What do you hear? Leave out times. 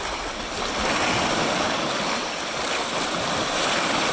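Small waves washing on a shoreline.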